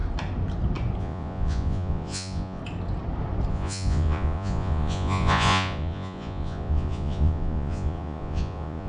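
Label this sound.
spoon and bowl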